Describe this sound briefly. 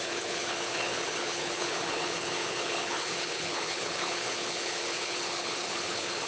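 DeWalt XRP 14V cordless drill spinning a Blue Boar hole saw that grinds steadily through fiber-cement Hardie siding and OSB, with a vacuum drawing dust off through the hole saw shield's hose. The cutting goes on unbroken at a steady level with a constant hum.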